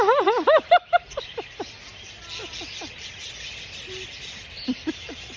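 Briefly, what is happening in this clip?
A flock of budgerigars chirping and chattering steadily.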